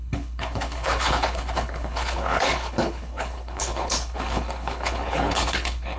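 Clear plastic takeout clamshell container crinkling and snapping as it is handled and opened, an irregular run of sharp crackles and clicks.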